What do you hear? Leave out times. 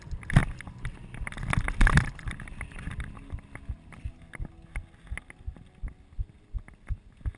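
Downhill mountain bike clattering over a dirt trail, heard from a camera on the bike or rider: tyres on dirt with chain and frame rattling.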